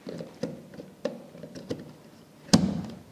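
Plastic front unit of a PT712 wall thermostat being pressed onto its mounting frame: a few light clicks and knocks, then one sharp snap a little after two and a half seconds in as it clicks into place.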